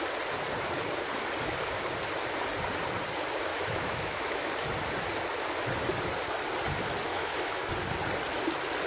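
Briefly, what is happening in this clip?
Steady rushing of flowing water, like a stream, under a constant thin high-pitched whine.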